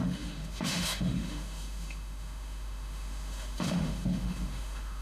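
A silicone spatula stirring sugar into water in a steel pot to dissolve it, with three sharp scrapes or knocks against the pot, about a second in and near four seconds in, over a steady low hum.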